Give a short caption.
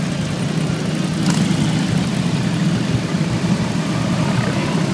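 A procession of many motorcycles and scooters riding past at low speed, their engines making a continuous mixed drone. Individual bikes swell and fade as they go by.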